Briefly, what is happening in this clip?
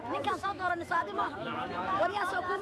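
Speech: a woman speaking loudly and heatedly, with other voices overlapping in a crowd.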